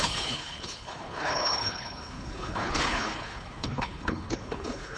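Scattered metal knocks and clanks as a metal bar is handled and a truck's side storage compartment hatch is opened, with a short rushing hiss about one and a half seconds in.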